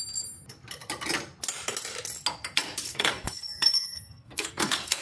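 Metal hand tools clicking and clattering, with ringing metallic clangs near the start and again about three and a half seconds in: a steel socket extension and socket dropped onto a concrete floor.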